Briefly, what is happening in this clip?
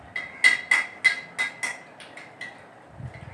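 Metal spoons clinking against a steel plate as food is scooped.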